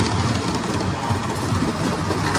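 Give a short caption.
A model HST train running along the track and passing close by.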